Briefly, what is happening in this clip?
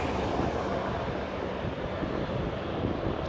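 Wind buffeting the microphone over the distant rumble of a Boeing 737 jet on final approach. The sound is a steady noise with gusts and no sharp events.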